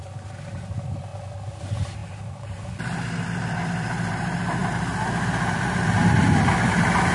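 Light goods truck's engine running as it drives across the yard, from about two and a half seconds in, growing louder as it comes closer.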